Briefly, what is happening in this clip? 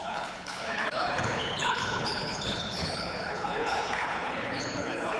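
Live basketball play in a gym: sneakers squeaking on the hardwood court in many short, high chirps, the ball bouncing, and players' voices calling out, all echoing in the large hall.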